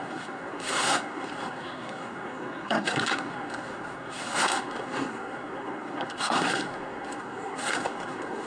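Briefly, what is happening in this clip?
Shovel digging into stony soil and loading it into a wheelbarrow.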